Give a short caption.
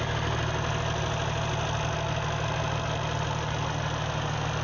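Kenworth T680 semi-truck's red Cummins diesel engine idling steadily, heard with the hood open.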